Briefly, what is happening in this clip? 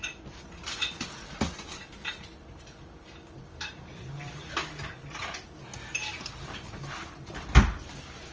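Scattered light clicks and taps of toy poodle claws on a hard wooden floor.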